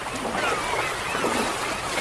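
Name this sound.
sea waves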